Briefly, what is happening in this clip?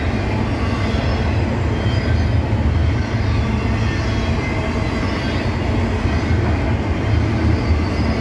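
Double-stack intermodal freight train cars rolling steadily past: a continuous rumble of steel wheels on rail, with a faint, wavering high squeal of wheels against the rail running through it.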